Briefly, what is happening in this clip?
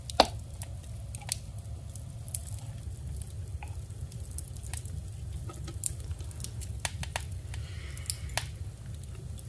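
Paper ephemera and journal materials handled on a desk: scattered light taps, rustles and small clicks.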